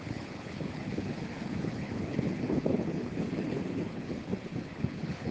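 Storm surf breaking and washing up a sandy beach in a continuous rush, with strong wind buffeting the phone's microphone in gusts.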